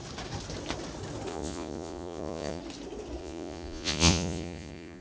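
Domestic pigeons cooing softly in the loft, then one loud knock about four seconds in as the loft door is shut.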